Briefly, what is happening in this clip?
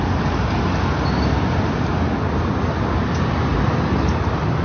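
Steady road traffic noise on a city street, a low, continuous rumble of passing cars and buses.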